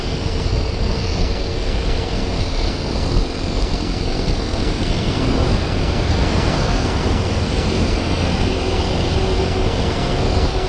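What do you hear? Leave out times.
TVS Apache RTR 200 4V's single-cylinder engine running steadily at highway cruising speed, mixed with heavy low wind rumble on the rider's camera microphone.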